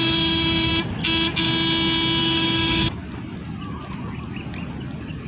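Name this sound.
electrofishing unit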